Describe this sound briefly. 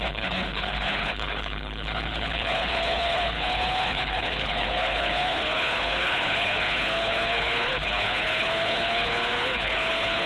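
Honda CBR600 sport bike's inline-four engine running hard at track speed, heard onboard over loud wind rush.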